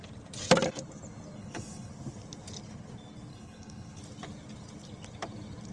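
Knocks on a wooden boat as a wire-mesh keep net is handled at the gunwale: one sharp clatter about half a second in, then a few light knocks, over a steady low background hum.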